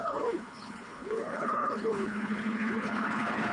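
A person's wordless cries, short and rising and falling in pitch. A steady low hum comes in about a second in.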